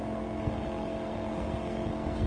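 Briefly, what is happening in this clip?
A steady electrical hum made of several held tones, with irregular low thumps and knocks running under it.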